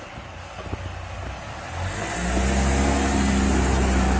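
A car's engine, faint at first, picks up about two seconds in as the car pulls away, then holds a steady low drone.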